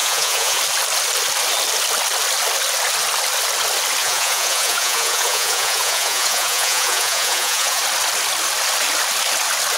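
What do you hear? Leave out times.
Small stream of water running over stones, a steady, even rush.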